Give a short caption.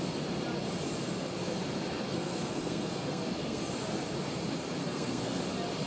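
A steady, even rushing noise that does not change, with faint voices underneath.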